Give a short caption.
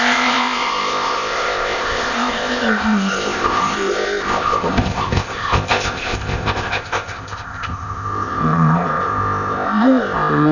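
In-car sound of a Procar 2000 race car's engine pulling at high revs, dipping and climbing again a few times.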